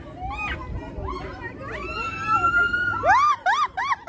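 Voices of people on a spinning chair swing ride: shouts and chatter, a long held cry about two seconds in, then a quick run of short high-pitched yells near the end.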